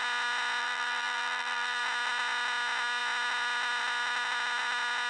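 CPG 4050D fire alarm horn sounding continuously on filtered power: a steady, loud, slightly raspy horn tone rich in overtones, with no pulsing.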